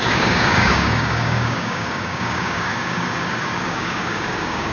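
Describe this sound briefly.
Ford 4610 tractor's three-cylinder diesel engine running.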